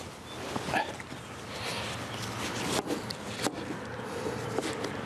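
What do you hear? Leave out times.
Quilted fabric dog seat cover rustling and swishing as it is pulled up and over a car's back seats.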